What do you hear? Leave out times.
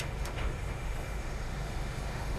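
A vehicle engine idling nearby as a steady low hum.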